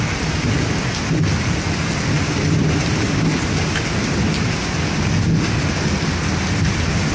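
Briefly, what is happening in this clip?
Rain falling steadily through a thunderstorm, with thunder rumbling.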